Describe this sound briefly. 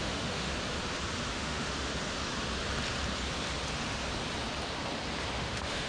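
Steady rushing of a mountain stream's water, with a few faint knocks.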